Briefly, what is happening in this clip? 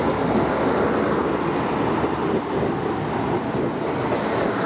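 JR Kyushu KiHa 66/67 diesel multiple unit running along the platform close by.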